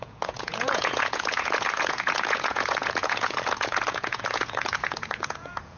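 Small audience applauding, with a few voices mixed in. The clapping starts about half a second in, holds steady for about five seconds and dies away near the end.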